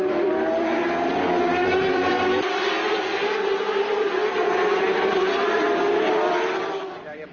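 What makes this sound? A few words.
motorcycle engine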